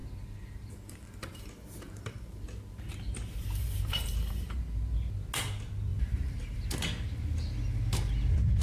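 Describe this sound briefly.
Scattered clicks and knocks from a new easel stand's legs and fittings as they are handled and unfolded.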